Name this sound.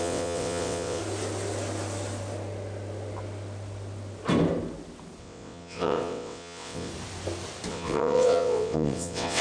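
elevator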